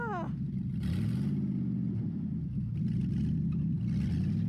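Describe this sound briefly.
1951 Dodge Coronet rat rod's engine running loud and being revved up and down again and again as the car comes off a trailer.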